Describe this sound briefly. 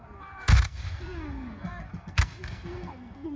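Black-powder flintlock muskets firing.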